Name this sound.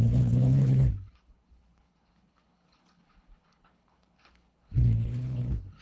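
hummingbird wings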